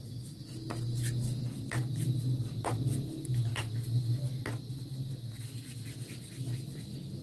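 Hands patting and shaping a ball of wheat-flour dough in dry flour: five sharp pats about a second apart, over a low steady hum.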